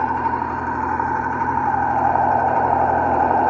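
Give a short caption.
Simulated ZIL-131 V8 engine sound from the RC model truck's sound unit, running steadily at low revs with an even firing pulse.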